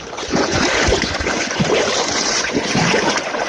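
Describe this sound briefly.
Shallow river water splashing and sloshing, with many small, irregular splashes over a steady rush.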